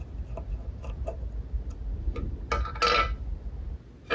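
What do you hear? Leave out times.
Small metal parts of an all-metal engine model kit clicking, tapping and scraping as they are handled and fitted: tweezers setting a tiny ball bearing, a small screwdriver turning tiny screws into a metal cover. Scattered light clicks, with a few sharper metal knocks standing out.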